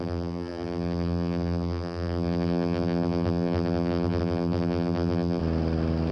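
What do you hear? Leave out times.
Zenith 801 floatplane in flight: its piston engine and Hartzell constant-speed propeller give a loud, steady drone. The drone steps abruptly in tone and level a few times.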